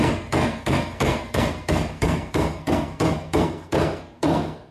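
Claw hammer driving a four-penny finish nail into a pre-drilled hole in a wooden cabinet face frame: quick, steady light blows, about three a second, with a last strike near the end as the nail goes in tight.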